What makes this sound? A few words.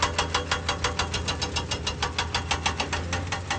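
crane winch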